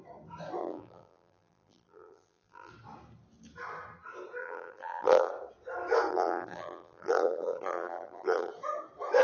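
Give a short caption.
Dogs in shelter kennels barking over one another almost without a break.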